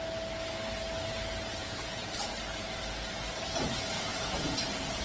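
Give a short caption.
Cooking on a gas stove: a steady hiss with scattered light clinks of a utensil against a pot, over a steady faint tone.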